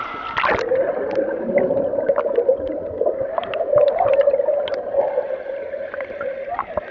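Sound picked up underwater in a crowded swimming pool: a splash as the microphone goes under about half a second in, then a muffled steady hum with scattered clicks and bubble pops.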